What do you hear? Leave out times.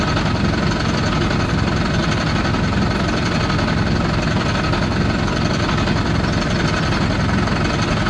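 A mobile crane's engine running steadily under load, holding a suspended steel rebar cage.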